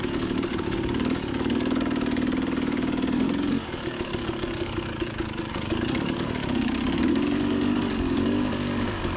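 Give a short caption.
300cc two-stroke dirt bike engine running under way, its pitch rising and falling over and over as the throttle is opened and closed.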